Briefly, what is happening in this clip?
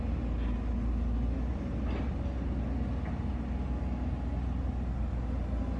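Hyundai 220-class hydraulic excavator's diesel engine running steadily with a low hum.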